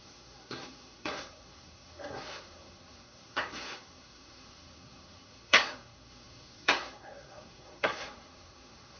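Metal spatula scraping and clattering on a steel flat-top griddle as it tosses a pile of noodles and shrimp. About seven short, sharp strikes come at uneven intervals, the loudest about five and a half seconds in.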